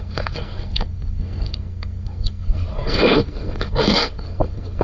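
Close-miked mouth sounds of eating soft cream cake from a spoon: many small wet chewing clicks and smacks, with two louder, longer sounds about three and four seconds in as a spoonful goes into the mouth.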